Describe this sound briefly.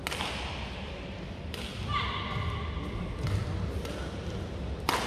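Badminton rackets striking a shuttlecock in a rally.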